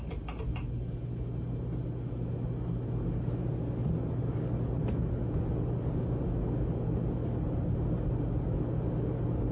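A Hunter 1930's Original ceiling fan with an oil-bath PSC motor runs with a steady motor hum and a rush of air from its blades, growing gradually louder. A few light clicks come in the first second, and single clicks about four and five seconds in.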